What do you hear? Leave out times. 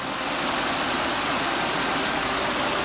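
Small rocky creek rushing and splashing down over stone ledges.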